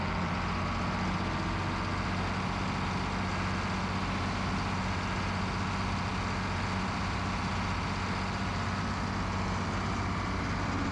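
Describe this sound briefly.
International 1066 Turbo tractor's diesel engine running steadily, driving a Kelly Ryan silage bagger as chopped oats and peas are unloaded from a forage wagon onto its conveyor.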